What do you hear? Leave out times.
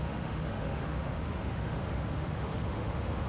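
A truck's diesel engine idling steadily: a low, even hum.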